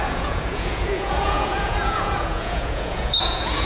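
Murmur of many voices echoing through a large hall, with one short, loud, high-pitched whistle blast a little over three seconds in.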